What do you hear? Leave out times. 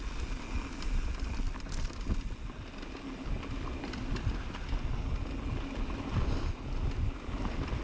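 Mountain bike riding down a dirt trail: wind buffeting the camera microphone over the rolling crunch of the tyres on loose dirt.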